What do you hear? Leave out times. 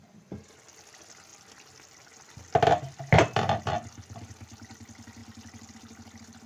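Pot of chickpea and potato stew simmering under a glass lid.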